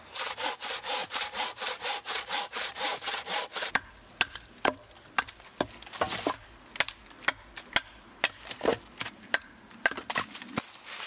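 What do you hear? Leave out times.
Small logs being split by batoning: a blade driven through the wood with a wooden baton.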